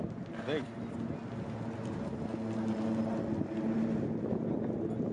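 Background voices talking, with a steady low engine hum that starts about a second in and runs until near the end.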